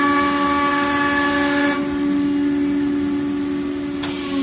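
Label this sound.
CNC router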